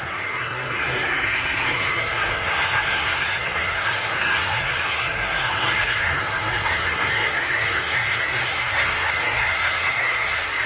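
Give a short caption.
Boeing 747-400's four turbofan engines spooling up to takeoff power.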